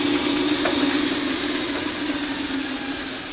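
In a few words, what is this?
lathe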